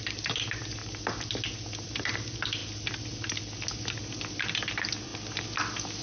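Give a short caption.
Batter-coated saba banana slices frying in hot oil in a pan.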